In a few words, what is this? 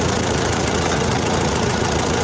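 tractor engine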